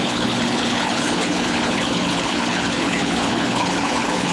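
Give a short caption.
Steady rush and trickle of circulating water from a saltwater reef aquarium, with a faint low hum underneath.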